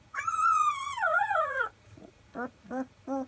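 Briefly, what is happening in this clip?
Two-week-old Llewellin setter puppies whimpering and squealing in many short, pitch-bending cries.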